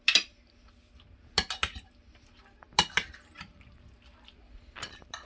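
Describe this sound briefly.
Metal spoons clinking and scraping against a glass bowl while stirring a wet chicken-and-egg filling.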